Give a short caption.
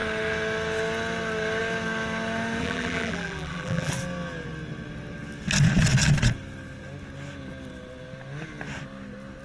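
Snowmobile engine revving up and down while riding through deep powder snow, its pitch climbing to two strong peaks and easing off between.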